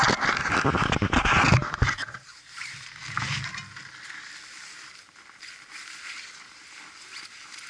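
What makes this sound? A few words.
camera handling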